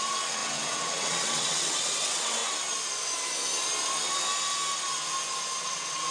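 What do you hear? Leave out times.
WLtoys V912 electric RC helicopter hovering: the steady high whine of its electric main and tail motors and spinning rotor. The pitch rises and falls a little, again and again.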